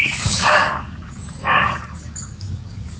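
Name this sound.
leaves rustling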